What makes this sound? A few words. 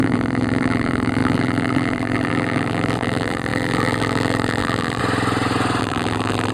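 motorcycle engine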